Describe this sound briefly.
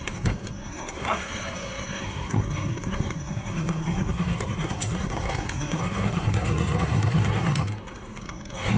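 Axial SCX10 RC crawler's electric motor and gear train running under load as the truck crawls up a wooden ramp.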